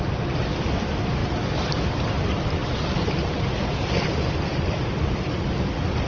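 Steady wind rushing and buffeting the microphone, a constant even roar with no let-up.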